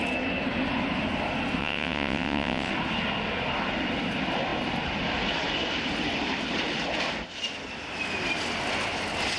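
F-104 Starfighter's General Electric J79 turbojet running at high power as the jet speeds down the runway on a high-speed taxi run: a steady, loud jet noise with a high whine over it. About three-quarters of the way in the sound briefly dips, and the whine then falls in pitch.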